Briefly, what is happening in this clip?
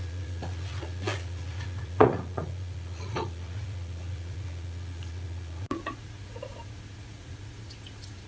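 A knife scraping butter across slices of bread a few times.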